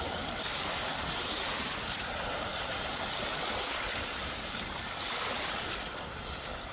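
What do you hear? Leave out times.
Outdoor ambience dominated by wind rumbling on the microphone.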